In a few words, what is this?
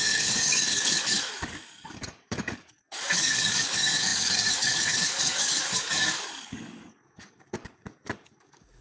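angle grinder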